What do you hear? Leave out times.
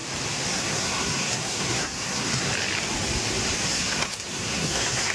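Steady rush of flowing water, an even hiss with a few faint knocks.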